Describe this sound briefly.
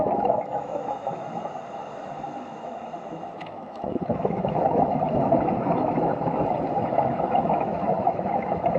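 Scuba diver's regulator breathing heard underwater: three long, loud bursts of bubbling exhalation, separated by two quieter inhalations with a faint high hiss from the regulator.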